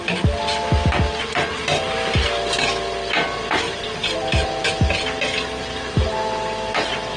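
Spatula scraping and knocking against a stainless steel wok while stirring corned chicken frying in oil, about two knocks a second, each leaving the wok ringing briefly, over a steady sizzle.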